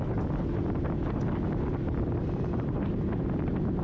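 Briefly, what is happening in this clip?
Wind buffeting the microphone over the running engine and tyres of an off-road vehicle driving on a dirt road, with frequent small knocks from the bumps.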